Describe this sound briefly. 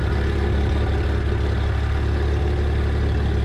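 Cessna 182S SkyLane's six-cylinder Lycoming IO-540 engine and propeller running steadily, heard from inside the cabin as a loud, low, even drone.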